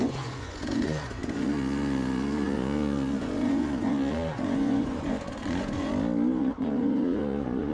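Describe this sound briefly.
Enduro motorcycle engine revving up and dropping back over and over.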